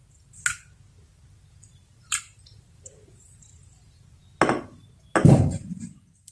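A few light clicks, then two knocks about four and a half seconds in, the second a heavier thud and the loudest: a filled ceramic bowl being set down on a kitchen countertop.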